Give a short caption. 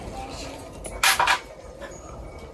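Short handling noises from a stopped walk-behind tiller.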